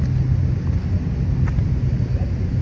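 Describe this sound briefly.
Road traffic noise beside a wide multi-lane road: a steady low rumble of passing vehicles that swells and eases.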